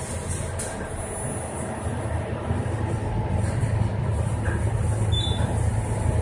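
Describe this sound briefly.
Rebuilt Otis traction elevator car riding upward.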